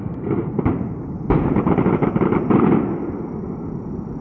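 Fireworks bursting. A few scattered pops come in the first second, then a loud burst of bangs and crackling about one and a half seconds in that runs on for over a second and dies away.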